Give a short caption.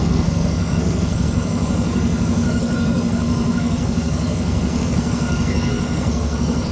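Paperboard machine running, its rollers and drives making a steady, loud mechanical drone: a strong low hum with a few faint, steady high whines over it.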